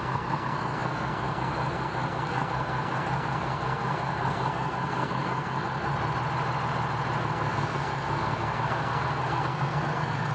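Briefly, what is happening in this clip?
Vintage rounded-roof transit bus's engine idling steadily with a pulsing low note and a high whine.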